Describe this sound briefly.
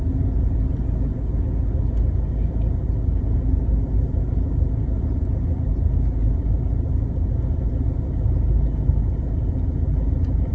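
Steady low rumble of a car engine idling, heard from inside the cabin, with a faint steady hum and a few faint clicks.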